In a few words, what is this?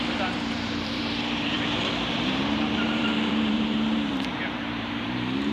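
car engine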